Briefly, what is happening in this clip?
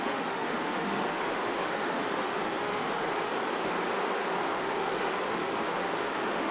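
A steady, even hiss with a couple of brief soft knocks.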